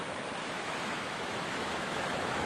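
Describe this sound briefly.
Ocean surf: waves breaking and washing in as a continuous rushing noise with slow surges.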